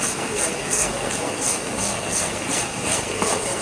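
Coloured pencil scratching faintly on paper in a string of short strokes, about two or three a second, as a drawn outline is traced over a second time.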